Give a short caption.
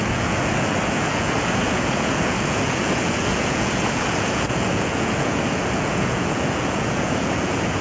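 Hurricane-force wind and storm-surge waves washing over the shore: a steady rush of wind and surf, with wind noise on the microphone.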